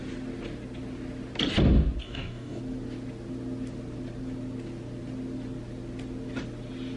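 A door thumping shut about two seconds in, over a steady low hum in the room, followed by a few faint light ticks.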